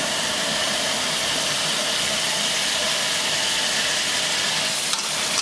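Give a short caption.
Shredded pork and Artemisia selengensis (luhao) stems sizzling steadily in a stainless steel wok, with a metal spatula clicking and scraping irregularly against the pan as they are stir-fried.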